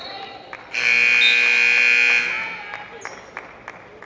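Basketball gym scoreboard horn sounding one steady buzz about a second and a half long, beginning about a second in, while play is stopped.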